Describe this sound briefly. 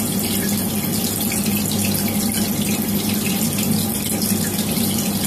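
Reef aquarium water circulation: a steady trickle of splashing, dripping water over a low, steady pump hum.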